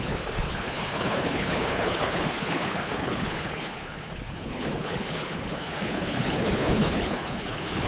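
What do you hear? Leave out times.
Water rushing and splashing along a sailing yacht's hull as the boat meets the wake of a passing ferry, with wind buffeting the microphone.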